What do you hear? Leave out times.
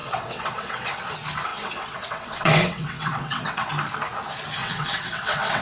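Toothbrush scrubbing teeth, a faint scratchy brushing.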